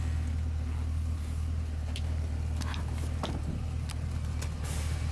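A car engine idling: a steady low hum, with a few light clicks over it in the second half.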